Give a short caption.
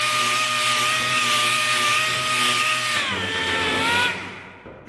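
Pneumatic disc sander whining at a steady high pitch against a brazed steel door panel, sanding off the burnt flux residue.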